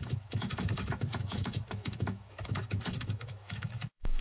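Rapid, irregular clicking, like fast typing on a keyboard, that stops about four seconds in.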